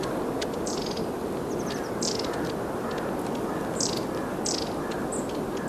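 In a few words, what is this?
songbird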